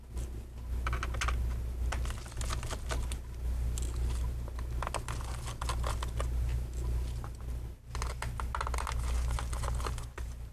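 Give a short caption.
Irregular small clicks and light scrapes of a P5 pentalobe screwdriver working the bottom-cover screws out of a MacBook Air's aluminium case, over a steady low hum.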